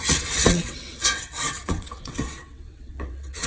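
Metal kitchen tongs clinking and scraping against an air fryer basket as pieces of chicken are turned over: a scatter of small knocks and scrapes.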